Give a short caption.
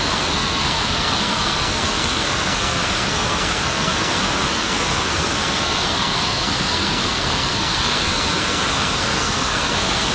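Steady rushing of water from a dam's outflow, an even hiss.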